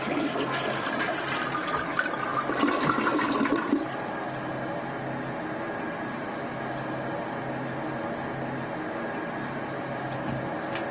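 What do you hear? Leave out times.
Toilet flushing: a couple of clicks as the handle goes down.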